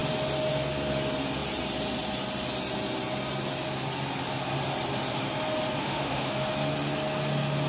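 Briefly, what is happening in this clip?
Kenmore Progressive direct-drive upright vacuum cleaner running steadily while pushed over carpet: a continuous rush of air with a steady whine.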